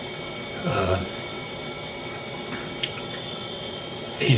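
Steady electrical hum made of several level tones, broken by a short voice sound from a man about a second in and a louder one near the end.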